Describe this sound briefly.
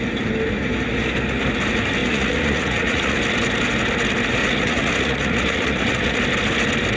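Tyre and road noise of a 2017 Audi Q7 rolling along, with wind on a microphone mounted outside beside the rear wheel.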